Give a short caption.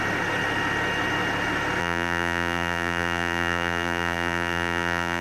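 Engine running steadily, a continuous drone with several constant tones.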